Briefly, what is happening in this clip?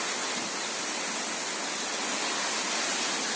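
Steady rain falling, heard from under an umbrella: an even, unbroken hiss.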